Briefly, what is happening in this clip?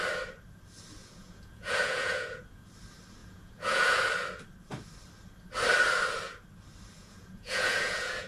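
A woman breathing hard and rhythmically through the mouth under exertion.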